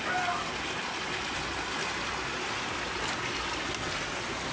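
Steady rushing of water, an even noise with no pauses.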